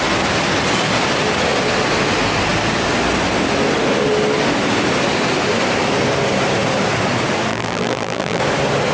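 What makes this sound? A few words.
traffic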